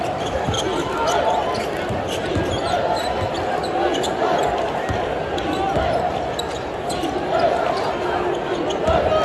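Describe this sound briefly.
Basketball dribbled on a hardwood arena court, with short knocks throughout, over the steady chatter of a large arena crowd.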